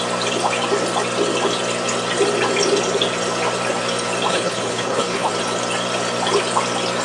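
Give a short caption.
Aquarium water trickling with scattered small bubbling pops, over a steady hum from a running pump.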